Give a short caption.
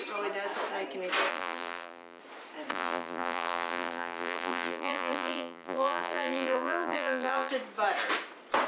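Voices talking indistinctly in a small kitchen while dishes and cutlery clink at the sink.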